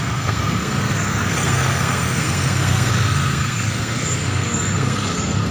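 Steady city road traffic: a continuous rumble of passing cars, trucks and buses.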